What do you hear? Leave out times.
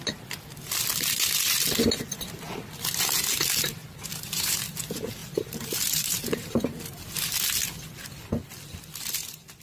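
Crisp, flaky layered pastry crust of a baked somsa crackling and crunching as it is torn apart by hand, in about six bursts of crackle.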